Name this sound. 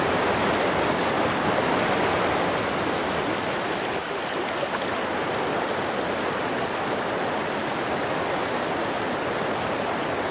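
river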